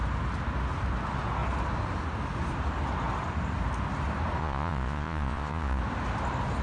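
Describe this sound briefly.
Steady wind rumble on the microphone outdoors.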